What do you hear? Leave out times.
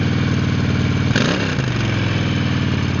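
Honda Shadow Phantom 750's V-twin running through its stock exhaust at a raised cold-engine idle, not yet warmed up. The throttle is blipped several times.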